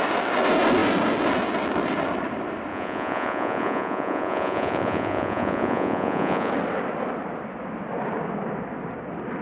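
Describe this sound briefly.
Jet roar from an F/A-18C Hornet's twin turbofan engines as it turns overhead.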